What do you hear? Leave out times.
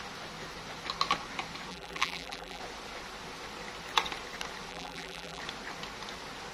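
Soft, scattered clicks and smacks of a baby macaque sucking at the nipple of a milk bottle.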